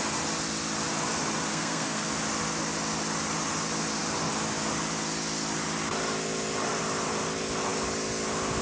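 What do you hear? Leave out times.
Pressure washer running, its motor humming under the hiss of the water jet as it rinses foam off a tyre and wheel cover.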